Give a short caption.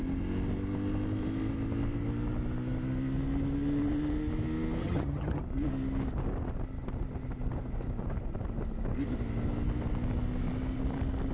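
Yamaha RD350's two-stroke twin engine under way.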